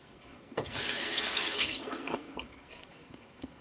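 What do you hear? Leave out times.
A few short scrapes of a vintage straight razor across lathered stubble.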